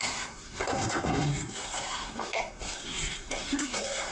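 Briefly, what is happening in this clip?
Dishes being scrubbed in a metal basin: a scraping, rubbing sound with several clinks and knocks of metal dishes.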